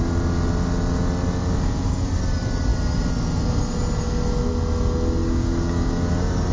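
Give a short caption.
2011 BMW 135i's turbocharged 3.0-litre inline-six, with aftermarket software and cold-air intake, driven hard at track speed: the engine note climbs and drops again several times as it pulls through the gears and comes off the throttle, over heavy wind and tyre noise.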